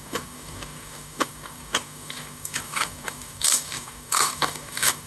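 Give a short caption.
A person biting and chewing crisp raw food close to the microphone.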